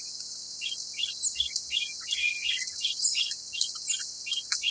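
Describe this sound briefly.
Lories calling.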